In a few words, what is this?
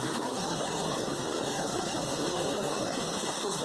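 cordless drill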